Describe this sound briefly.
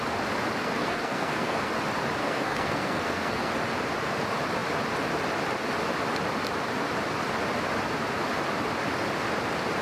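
Steady rushing water, running evenly throughout with no pauses.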